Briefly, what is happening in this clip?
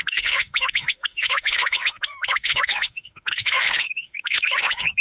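Recorded common quail (batair) calls played as a hunting lure.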